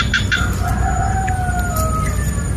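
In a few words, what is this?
rooster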